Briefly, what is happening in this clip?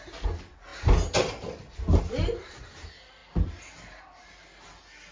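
Irregular thumps and knocks of a mini basketball game: a small ball bouncing on carpet and striking an over-the-door mini hoop, rattling the door it hangs on.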